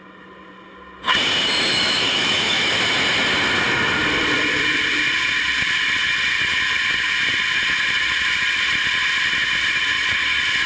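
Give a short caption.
NASA Mighty Eagle robotic lander's hydrogen-peroxide rocket engine during a flight.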